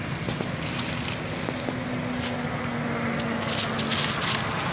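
Steady outdoor background noise of road traffic: a low, even rumble with a faint hum held for a few seconds in the middle and a few scattered light clicks.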